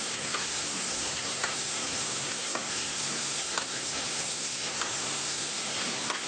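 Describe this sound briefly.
Total-closure shrink-wrapping machine running.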